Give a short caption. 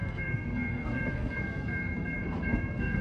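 Double-stack intermodal container freight train rolling past close by.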